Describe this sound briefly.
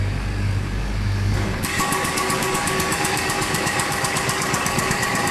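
A Volvo mini excavator's diesel engine runs steadily.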